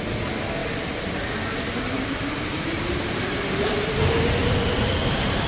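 Schindler roped hydraulic elevator car running in its shaft, a steady rumble with a whine that rises in pitch from about one and a half to four and a half seconds in.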